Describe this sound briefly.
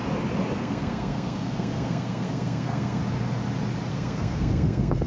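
Centrifugal air mover (carpet-drying blower) running steadily.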